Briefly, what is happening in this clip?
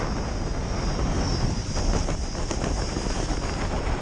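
Loud wind buffeting the camera's microphone during a tandem parachute descent under an open canopy: a constant rushing roar full of crackling pops, surging unevenly.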